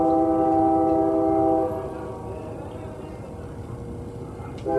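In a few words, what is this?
train horn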